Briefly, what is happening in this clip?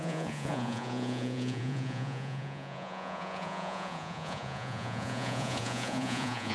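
Mitsubishi Lancer Evolution rally car's turbocharged four-cylinder engine at hard throttle on gravel, the revs climbing and dropping again and again as the driver shifts and lifts for corners. Gravel and tyre noise runs under the engine note.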